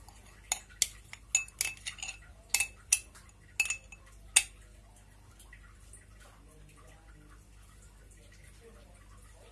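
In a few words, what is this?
spoon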